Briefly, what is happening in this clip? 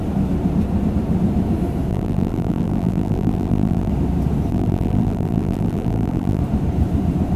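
Tokyo Metro Yurakucho Line subway train running through the tunnel between stations, heard from inside the car: a steady low rumble of wheels on rails, with a faint motor whine rising slightly in pitch.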